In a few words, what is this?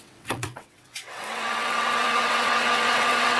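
heat gun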